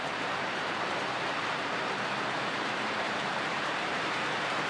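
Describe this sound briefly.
HO-scale model train running on the track, a steady rushing whir of wheels and motor with no engine-like pitch.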